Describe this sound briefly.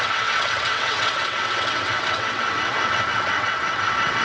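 HO scale model locomotive's sound decoder playing engine running sounds: a steady hiss with high held whine tones.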